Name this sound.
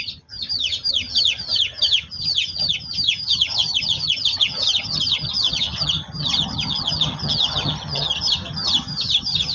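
chick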